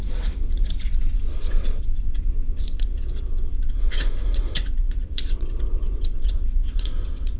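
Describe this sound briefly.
Light clicks and taps of plastic as an HO-scale model steam locomotive's body shell is handled and fitted back onto its chassis, with a few sharper clicks, over a steady low hum.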